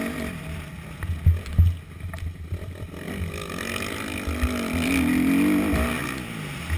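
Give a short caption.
Yamaha YZ250F four-stroke single-cylinder motocross bike ridden hard, its engine revving up and falling back several times through the corners and straights, heard close up from a helmet-mounted camera. Sharp low thumps break in now and then.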